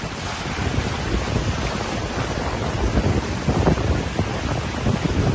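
Deep floodwater rushing and splashing around a vehicle wading through it, with wind buffeting the microphone.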